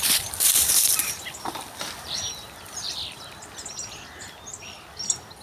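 Small birds chirping faintly, many short high calls scattered over a few seconds. Before them, in the first second, come a few loud rustling crackles.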